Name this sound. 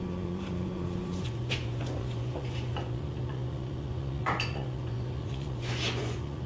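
metal parts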